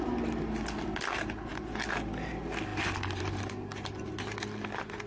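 Clear plastic lure packaging being handled: rustling and crinkling with scattered short clicks, the loudest about a second in.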